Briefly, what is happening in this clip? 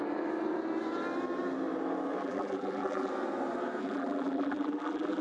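Several endurance racing motorcycles running at high revs through a corner.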